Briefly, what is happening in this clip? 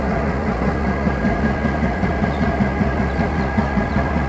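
Diesel engine of an M6 class locomotive idling steadily.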